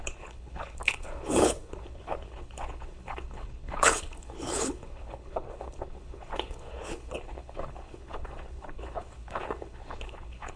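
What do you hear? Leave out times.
Close-miked eating: wide Chinese glass noodles dipped in spicy sauce being slurped and chewed, an irregular run of wet smacks and short clicks.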